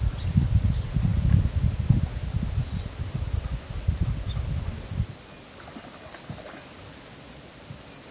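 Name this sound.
cricket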